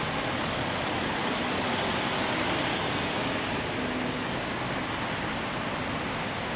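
Steady vehicle noise: idling trucks and traffic, an even unbroken rumble with a low hum under it.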